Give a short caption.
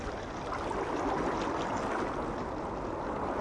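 Underwater ambience: a steady rushing wash of water moved by the swell.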